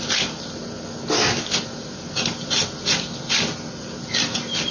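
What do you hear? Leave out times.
Large kitchen knife cutting the rind off a whole pineapple on a wooden board: short rasping strokes in irregular runs, with a couple of brief pauses.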